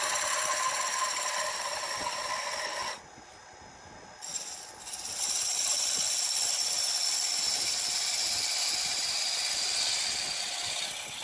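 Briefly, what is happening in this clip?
Wood lathe spinning a wood blank while a long turning gouge cuts it: a steady whine with a rasping cutting noise.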